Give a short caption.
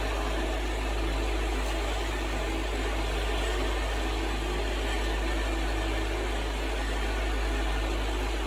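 Vibratory bowl feeder running with a steady low hum, while a dense, even rattle comes from the small clear plastic breathing-filter parts shaking along its stainless steel spiral track.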